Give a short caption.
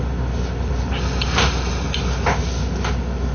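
A few soft, scattered clicks over a low steady hum.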